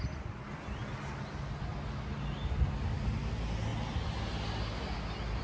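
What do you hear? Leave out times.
Traffic on a wet road: tyre hiss and a low engine hum growing steadily louder as a vehicle approaches, over the steady sound of rain.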